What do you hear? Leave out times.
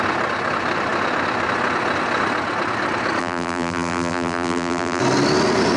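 Scania R620's V8 diesel with open exhaust pipes pulling a loaded truck-and-trailer combination away.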